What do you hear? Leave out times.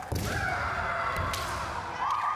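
Kendo kiai.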